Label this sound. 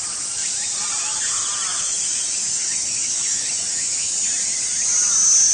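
insects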